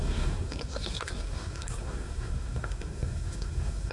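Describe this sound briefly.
Close-miked eating of cauliflower cheese soup: spoonfuls taken and chewed, the metal spoon clicking and scraping against the bowl.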